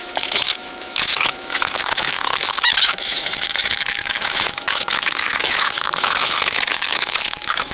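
Cardboard shipping box being opened by hand: irregular crinkling and tearing of packaging, with scrapes and light knocks of handling.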